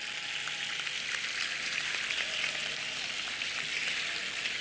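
Large rally crowd cheering and clapping, a steady crackling wash of noise.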